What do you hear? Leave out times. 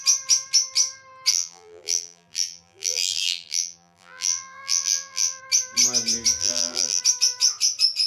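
Caged lovebirds chattering.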